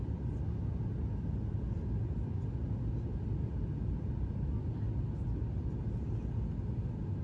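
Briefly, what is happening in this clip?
Steady low rumble of engine and airflow noise inside the cabin of a Boeing 737-800, whose engines are CFM56-7B turbofans.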